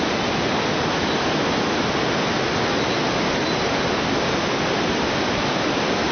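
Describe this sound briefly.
Fast whitewater river, the Bhote Koshi, rushing steadily with no let-up.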